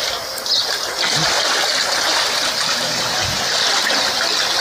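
Shallow river water trickling and sloshing steadily as a man wades through it at about knee to thigh depth.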